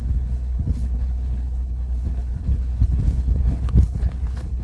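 Fishing boat's engine running with a steady low throb and hum, under irregular thumps and splashes of rough sea and wind against the boat, most of them in the second half.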